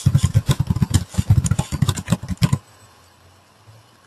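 A quick run of keystrokes on a computer keyboard, typing a short phrase, that stops a little under three seconds in.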